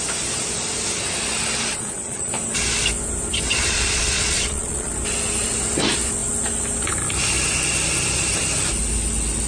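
Aerosol can of Rust-Oleum paint-and-primer spraying in a run of short hisses that start and stop, as hinges and pulls get a black coat. There is a single sharp click about five and a half seconds in.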